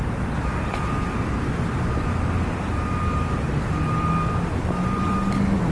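A vehicle's reversing alarm beeping roughly once a second over a low, steady engine rumble. One sharp click about half a second in, the golf club striking the ball.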